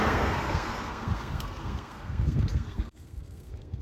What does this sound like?
Soundscapes > Nature
bruit naturel et anthropique dans les calanques Natural (bird, wind) and anthropic noises (car slipping, horn)